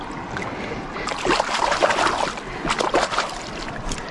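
A hand swishing a pair of goggles back and forth in shallow creek water to wash them, making repeated splashing and sloshing, busiest from about a second in until near the end.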